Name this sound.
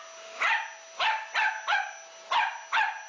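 dog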